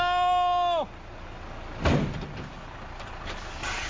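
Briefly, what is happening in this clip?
Mercedes-Benz Actros truck's diesel engine running steadily.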